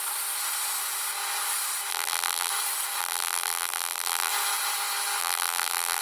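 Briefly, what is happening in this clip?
Belt grinder running with a steel bar held against the moving belt, a steady grinding hiss over the constant hum of the motor.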